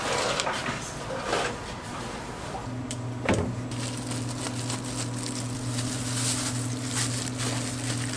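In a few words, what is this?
machine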